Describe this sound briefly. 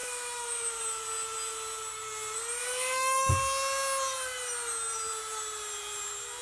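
Dremel rotary tool spinning a small abrasive polishing wheel against the rough cast aluminium inside a Harley shovelhead rocker box, smoothing the casting. It makes a steady high whine whose pitch wavers slightly as it works.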